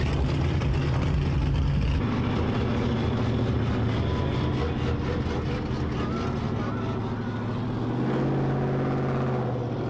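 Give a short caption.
Drift car's engine revving hard and held at high revs.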